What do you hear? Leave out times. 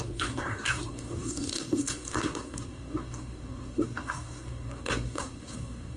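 Close-up eating sounds of a person chewing and biting barbecue chicken and rice by hand: soft chewing with crisp crunches and sharp wet mouth clicks at irregular intervals.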